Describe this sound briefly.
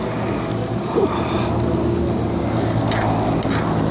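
Onions frying in hot ghee in a karahi.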